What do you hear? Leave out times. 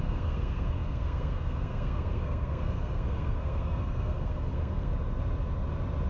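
Volvo semi-truck at highway cruising speed heard from inside the cab: a steady, deep drone of engine and road noise that does not change.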